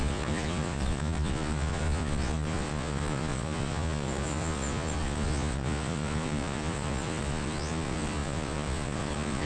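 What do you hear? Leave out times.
Wind buffeting the microphone.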